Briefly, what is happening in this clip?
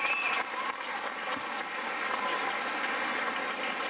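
Audience applauding.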